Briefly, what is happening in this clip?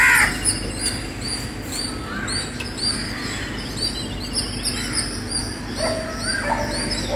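A house crow calling a few times.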